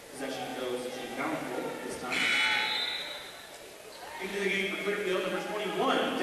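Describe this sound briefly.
Voices in the gym chanting in long held notes that step between pitches, in two stretches.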